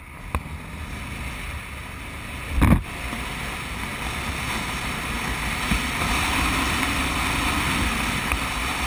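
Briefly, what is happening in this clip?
Sport motorcycle pulling away and gathering speed along a road, its engine, wind and road noise swelling steadily louder as speed builds.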